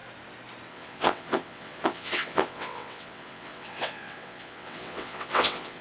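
A two-month-old Exotic Shorthair kitten at play gives a faint, slightly falling mew about three and a half seconds in, and perhaps a shorter one a second before. Around it come a scatter of sharp taps and knocks, the loudest sounds, as it pounces on the wooden shelf and the wand toy strikes it.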